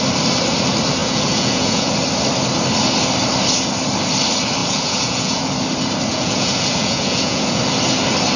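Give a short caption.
Rescue helicopter's turbine engines and rotor running steadily on the ground, with a high turbine whine.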